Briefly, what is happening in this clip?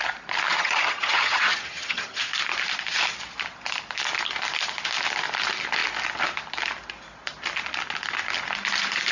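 Crinkling and rustling of mail packaging handled by hand: a padded envelope, a paper customs form, and a clear plastic bag around a foil antistatic bag. It comes in irregular bursts.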